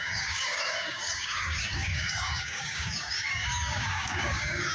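A large flock of crows calling overhead: many short calls overlapping throughout, over a low rumble.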